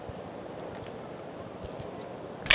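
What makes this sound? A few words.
dice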